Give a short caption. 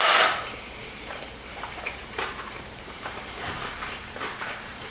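Close-up mouth sounds of a mouthful of sushi roll being chewed with the lips closed: scattered soft wet clicks and smacks.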